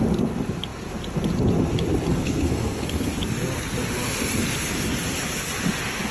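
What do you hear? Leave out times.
Heavy rain falling on the car and the wet road, a steady hiss with scattered drop ticks.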